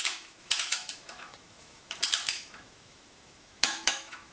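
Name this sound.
torque wrench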